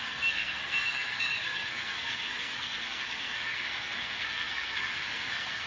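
HO-scale model trains running along the track: a steady whir of wheels and motor gearing with light mechanical clicking. Three short high tones sound about half a second apart near the start.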